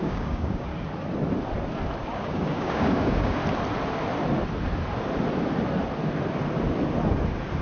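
Ocean surf: small waves breaking and washing in among rocks onto the shore, swelling with a breaking wave about three seconds in. Wind rumbles on the microphone underneath.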